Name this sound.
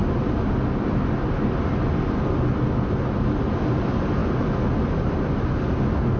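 car interior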